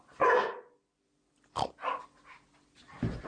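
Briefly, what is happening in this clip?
Two dogs play-fighting.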